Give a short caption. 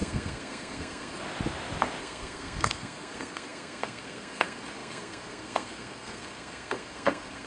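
Footsteps going up wooden deck stairs.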